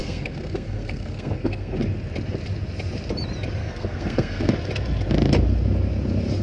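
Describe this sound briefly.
Car driving slowly on a town street, heard from inside the cabin: a steady low engine and road rumble with small creaks and clicks.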